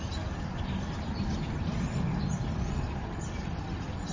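Outdoor background: a steady low rumble with small birds chirping faintly and briefly, more often in the second half.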